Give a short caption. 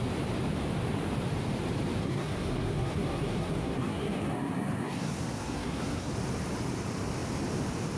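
Floodwater pouring over a concrete dam spillway in a steady, loud rush of churning white water; the spillway is running very high after heavy rain.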